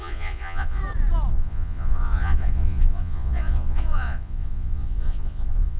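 Wind buffeting the microphone in a steady low rumble, with shouted calls from people on the football pitch that die away about four and a half seconds in.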